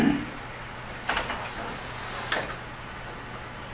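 A short low thump right at the start, then two brief sharp clicks about a second apart, over a steady low electrical hum. These are handling noises at a courtroom lectern.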